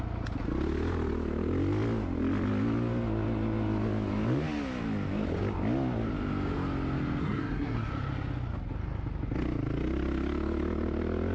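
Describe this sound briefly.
A 2022 Honda CRF450R motocross bike's 450 cc single-cylinder four-stroke engine being ridden hard on a dirt track, its revs climbing and falling again and again as the throttle is opened and rolled off.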